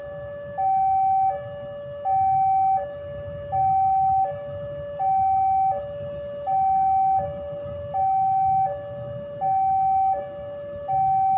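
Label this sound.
level crossing alarm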